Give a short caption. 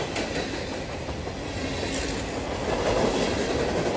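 Freight train of boxcars and covered hoppers rolling past close by: a steady rumble with repeated wheel clicks, swelling and easing slightly as the cars go by.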